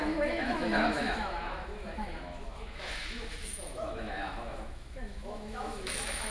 KFC, Jungli City - Chat
In the fast-food chicken restaurant, Zoom H4n + Soundman OKM II